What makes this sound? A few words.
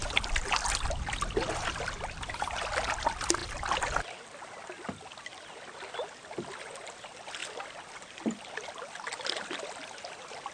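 canoe paddle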